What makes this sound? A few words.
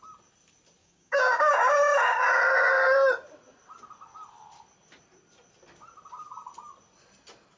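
dove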